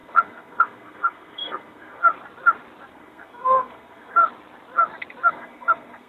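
A bird calling in short, faint notes, about ten in a row at roughly two a second, with one longer call a little past the middle.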